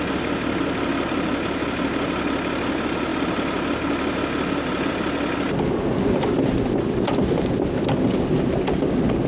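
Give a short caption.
A vehicle on the move: steady running and road noise.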